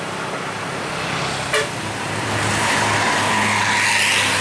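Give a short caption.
Tour bus driving past on the road.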